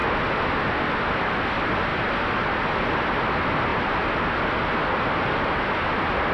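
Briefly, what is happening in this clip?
Model airplane's motor and propeller heard from a camera mounted on the aircraft, buried in loud, steady wind and prop-wash noise with a faint steady whine.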